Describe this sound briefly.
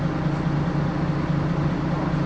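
A Nishitetsu route bus's engine idling steadily while the bus stands at a stop, heard from inside the cabin.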